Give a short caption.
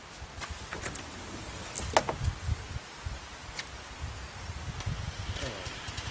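Tailgate of a glassfibre-bodied Reliant Fox van being unlatched and lifted open.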